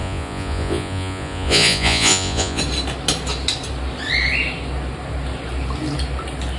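Several sharp clicks and knocks of kitchen utensils between about one and a half and three and a half seconds in, then a bird chirping twice.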